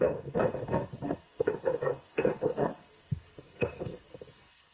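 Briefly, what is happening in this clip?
Stone mortar and pestle (molcajete and tejolote) grinding garlic and spices: rapid stone-on-stone grinding and pounding strokes.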